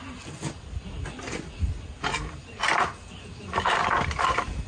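Wooden boards knocking and scraping on asphalt as they are stacked under a motorcycle's side stand: a few light clicks, one sharp knock about three seconds in, then a short run of knocks and scrapes a second later.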